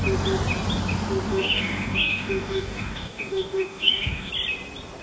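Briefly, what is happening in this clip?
Birds singing and chirping, with short high calls and trills repeating throughout.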